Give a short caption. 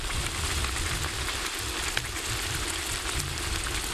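Chicken and shredded palm fruit cooking in a large aluminium pot over a wood fire, a steady sizzling, bubbling hiss, stirred with a metal ladle that clicks now and then against the pot.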